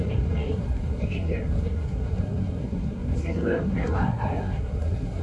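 Steady low rumble of a moving tour vehicle heard from inside the cabin, with indistinct voices briefly near the start and again about three and a half seconds in.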